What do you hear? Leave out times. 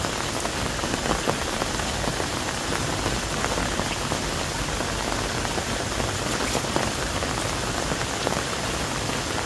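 Steady, even patter of falling water, with faint tiny crackles throughout.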